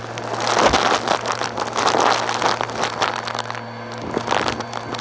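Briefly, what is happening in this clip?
Bissell Purple Helix vacuum running on the open hose, sucking up glitter, confetti, paper scraps and pom-poms: a steady motor hum under crackling and rattling as the debris rushes up the hose.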